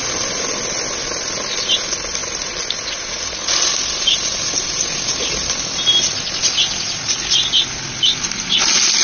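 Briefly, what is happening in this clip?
Urad dal vadas deep-frying in hot oil in an iron kadai: a steady sizzle with scattered small pops.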